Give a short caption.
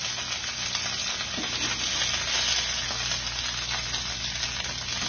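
Breaded cube steaks frying in hot grease in a cast-iron skillet: a steady crackling sizzle, with a few light clicks as the steaks are lifted out with metal tongs.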